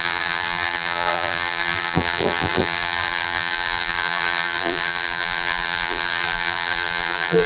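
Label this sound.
cough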